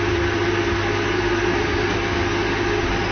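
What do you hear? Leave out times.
Steady mechanical hum, a constant drone like a fan running.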